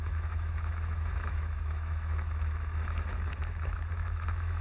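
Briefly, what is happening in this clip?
Racing kart engine running hard on track.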